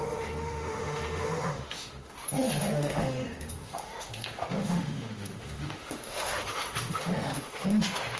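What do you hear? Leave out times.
A group of Labrador retrievers and boxer mixes playing and wrestling together, with play growls and the scuffle and clatter of paws and bodies on a tile floor, in many short knocks and clicks.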